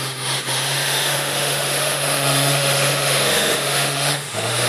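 John Deere farm tractor's engine running hard at steady high revs, pulling a weight-transfer sled, with a thin high whine over the engine note. The engine note drops briefly about four and a half seconds in and then comes back.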